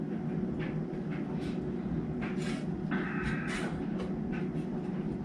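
Light clinks and a brief scrape of a cooking utensil against a cast-iron pot as braised short ribs are lifted out, over a steady low hum.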